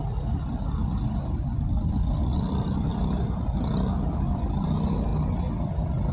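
Low steady rumble of road traffic, with a faint high steady whine above it.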